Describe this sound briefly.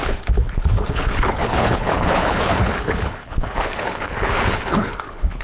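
Brown kraft packing paper crinkling and rustling in irregular crackles as it is pulled out of a cardboard box.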